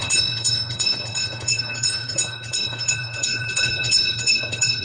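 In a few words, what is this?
crossing bell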